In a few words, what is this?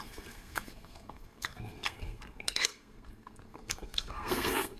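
eating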